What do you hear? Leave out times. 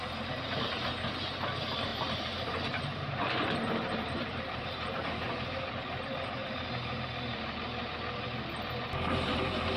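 Tata Hitachi crawler excavator's diesel engine running steadily.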